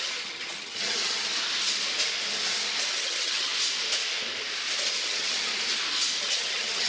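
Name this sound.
packing machine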